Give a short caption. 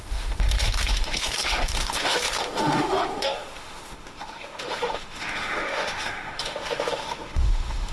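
Water pouring and splashing in two spells.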